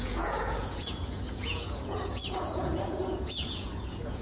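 Small birds chirping: a few short high chirps spaced about a second apart, over a steady low hum.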